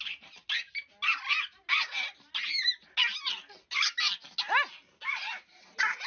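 Pomeranian puppy yapping, a quick string of short, high-pitched barks, some sliding up and down in pitch.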